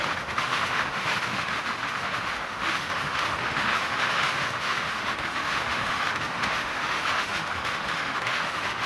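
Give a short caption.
Passenger train running at speed, heard from an open coach window: a steady, loud rush of wheels on the rails mixed with passing air.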